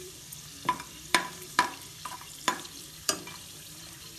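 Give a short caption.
A metal spatula scraping and clinking against a pressure-cooker pot as whole spices are stirred and fried in hot oil, over a low steady sizzle.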